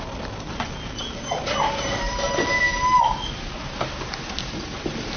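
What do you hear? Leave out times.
Puppies whimpering.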